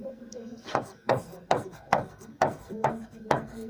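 A pen tapping against the hard surface of a display board, about seven sharp taps roughly half a second apart.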